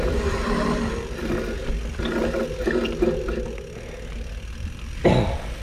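Mountain bike rolling along a dirt singletrack: tyres on the dirt and the bike's rattle under a steady low rumble of wind on the microphone, with a brief hum in the middle and a single sharp knock about five and a half seconds in.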